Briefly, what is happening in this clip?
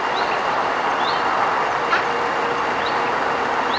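Outdoor waterside ambience.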